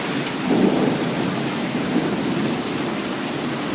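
Steady rain falling on a wet paved path and lawn, with fine patter of drops, and a brief low rumble swelling about a second in.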